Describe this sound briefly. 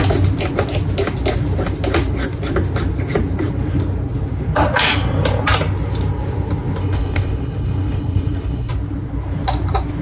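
Small repair tools clicking, tapping and scraping against the opened smartphone's metal and plastic parts in an irregular run.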